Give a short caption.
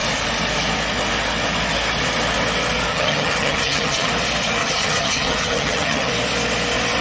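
Tractor engine running steadily while powering a boom-mounted hydraulic disc tree pruner, its spinning saw discs trimming a row of fruit trees.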